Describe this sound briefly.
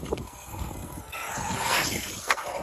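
Arrma Typhon 6S brushless RC buggy driven hard over an asphalt pump track: a motor whine that rises and falls with the throttle over tyre noise and short knocks from the bumps.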